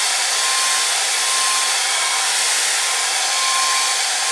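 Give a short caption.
Handheld hair dryer blowing steadily over a wet watercolor layer to dry it: a rushing of air with a steady motor whine.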